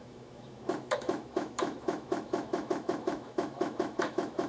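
A fast, even run of sharp clacks from airsoft fire, about five a second, starting about half a second in and lasting about four seconds.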